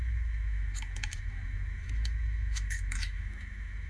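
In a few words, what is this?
metal tools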